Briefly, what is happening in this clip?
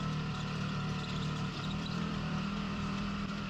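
Polaris RZR side-by-side engine running steadily as it drives a rough gravel trail.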